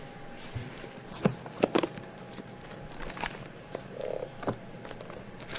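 Paperback books handled and set down on a stone countertop: a handful of light knocks and taps, a few close together about one and a half seconds in, over a faint steady hum.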